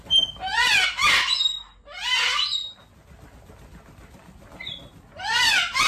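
Umbrella cockatoo giving loud, harsh squawks in three bursts, each call arching up and falling in pitch: about a second in, again around two and a half seconds, and near the end. Its wings flap audibly between the calls.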